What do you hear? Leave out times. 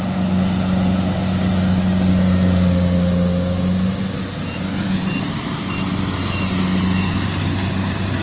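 Compact rice combine harvester's engine running steadily with a low hum as it cuts and threshes, growing slowly fainter as the machine moves away across the field.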